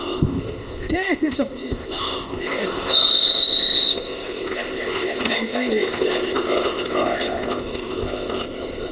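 A referee's whistle blown once, a single steady blast of about a second near the middle, stopping play. Players' shouts and spectator chatter go on underneath.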